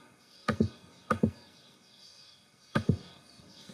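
Computer keyboard key presses: four sharp, irregularly spaced taps, the last about three seconds in, as the cursor is stepped through a hex editor.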